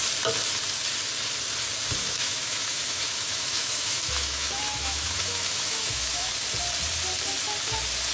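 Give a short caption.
Chopped beef tripe and offal with onions sautéing in a nonstick pan: steady sizzling with scattered clicks and scrapes of a wooden spatula stirring.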